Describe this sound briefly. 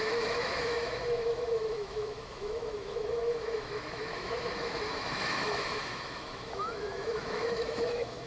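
Small waves washing up onto a sandy beach.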